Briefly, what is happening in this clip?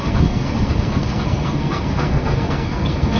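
A dog panting steadily, over a low rumbling background.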